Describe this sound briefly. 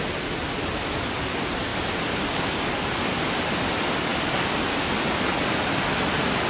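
Waterfall.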